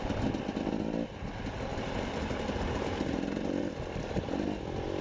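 Dirt bike engines running while riding a gravel trail, the revs rising and falling every second or so with the throttle.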